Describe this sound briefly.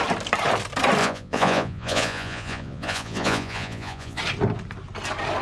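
Steel trowel and wooden screed board scraping and pushing wet concrete and gravel across a floor slab, in a run of short, uneven scrapes.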